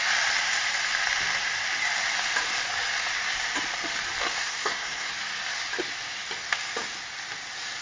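Raw duck pieces stir-fried in hot oil with fried garlic in a stainless steel pot, giving a steady sizzle that eases slightly. Wooden chopsticks click against the pot a few times from about halfway.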